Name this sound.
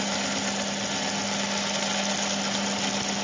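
belt sander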